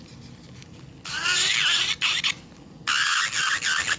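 Electric nail drill with a white bit grinding under the tip of an acrylic nail to clean the underside. It comes in two short bursts of scraping noise with a wavering high tone, about a second in and again near the end, the second louder.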